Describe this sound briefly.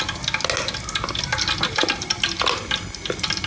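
A spoon scraping thick, wet ground-lentil batter (chana and urad dal) out of a blender jar: irregular clinks and taps of the spoon on the jar, with soft wet sounds as the paste drops into the bowl.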